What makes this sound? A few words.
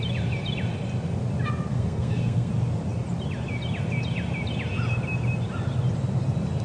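wild turkey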